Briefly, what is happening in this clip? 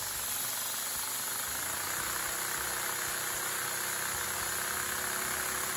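Handheld vacuum cleaner running steadily, its suction driving an inline-four LEGO vacuum engine whose plastic parts clatter as it spins.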